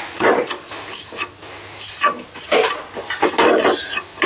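Steel spatula stirring and scraping thick date paste around a non-stick frying pan: a run of irregular scrapes and light knocks against the pan, about five of them louder than the rest.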